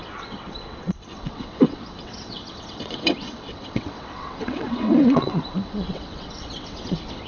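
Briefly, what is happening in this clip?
Garlic bulbs being pressed into glass jars.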